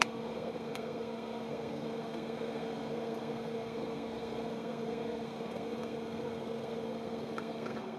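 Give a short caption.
A steady hum and even hiss while eggs and grated sweet potato cook in a cast iron pan on a propane stove.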